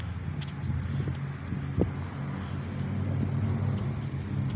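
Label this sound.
car engine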